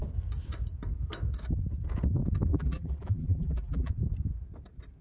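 Light metallic clicks and clinks of aluminium solar-panel mid clamps being handled and slotted onto mounting rails, with footsteps on the corrugated metal roof, over a steady low rumble.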